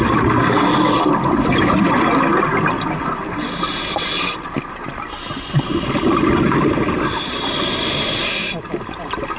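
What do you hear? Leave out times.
Scuba diver breathing through a regulator underwater.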